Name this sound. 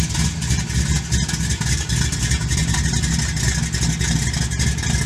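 car engine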